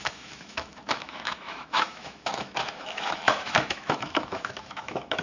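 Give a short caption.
Plastic shrink-wrap crinkling and tearing as it is pulled off a cardboard trading-card booster box, with irregular sharp clicks and taps as hands turn and grip the box.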